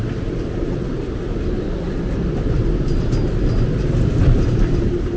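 Hurricane wind and rain, with the wind buffeting the microphone as a steady low rumble. A faint steady whistle runs through it.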